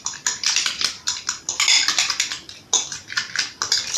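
Metal spoon stirring mayonnaise in a glass bowl, clicking and scraping against the glass in irregular strokes, a few a second.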